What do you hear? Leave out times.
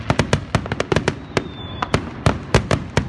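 Aerial fireworks display.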